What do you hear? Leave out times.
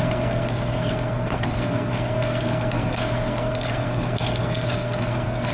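Small plastic parts box and bag being handled while unpacking a replacement micro drone motor.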